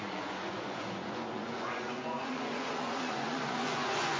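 Sport modified race car engines running on a dirt oval, one engine's pitch rising about two seconds in and holding.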